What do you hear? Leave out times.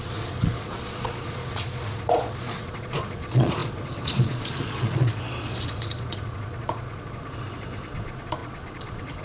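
Bottles and containers being handled on a work table while oils are measured and poured.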